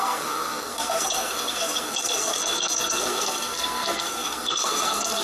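Plum juice trickling and dripping into a one-gallon glass jug, a thin splashing stream that starts about half a second in.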